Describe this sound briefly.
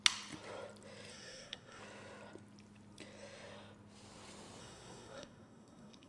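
Close-up eating of instant noodles: wet chewing and mouth clicks.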